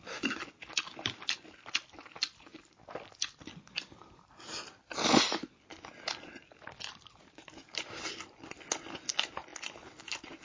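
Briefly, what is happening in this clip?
Close-miked eating of Carbo Buldak instant noodles: steady wet chewing and slurping with many small mouth clicks.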